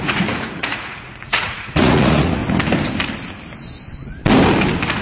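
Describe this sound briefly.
Ground fireworks and firecrackers going off on pavement.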